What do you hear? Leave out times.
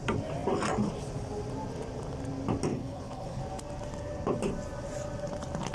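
Boiling green-tea kahwa ladled up and poured back into an aluminium pot from a height, splashing steadily.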